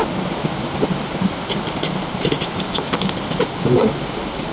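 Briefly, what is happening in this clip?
Small knife cutting up green Cavendish bananas on a plastic board, with scattered short clicks and taps of the blade against the board and banana.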